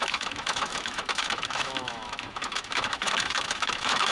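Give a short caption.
Storm-driven rain pelting a car's windshield and roof, heard from inside the cabin as a dense, uneven patter of sharp hits over a steady rush.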